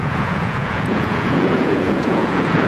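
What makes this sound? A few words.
road traffic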